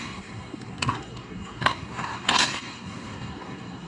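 Manual lever-type tyre bead breaker knocking against a steel wheel rim as its long bar is worked: a few sharp metallic knocks about a second apart, with a longer scraping clatter about two and a half seconds in.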